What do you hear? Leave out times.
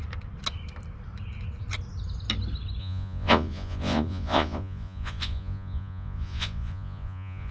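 Scattered small clicks and taps of steel screws and a drill bit being picked up and handled on a wooden workbench.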